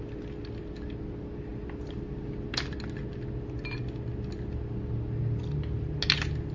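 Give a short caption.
A measuring spoon clinking and tapping against dishes as tablespoons of cold water are spooned into a batter bowl: scattered light clicks.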